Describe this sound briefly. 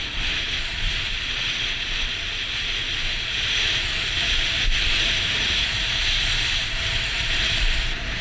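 Snowboard sliding and turning through powder snow: a steady hiss of the board on the snow that swells and fades from turn to turn, with wind on the microphone.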